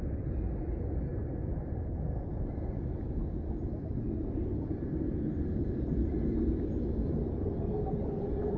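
A steady low rumble with no distinct events and a faint steady tone near the end.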